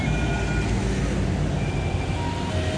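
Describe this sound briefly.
Low, steady engine rumble of road traffic going by, with a few short high-pitched whistles over it.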